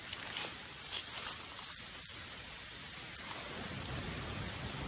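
Steady high-pitched insect chorus in forest undergrowth: a thin, even hiss with a few faint clicks.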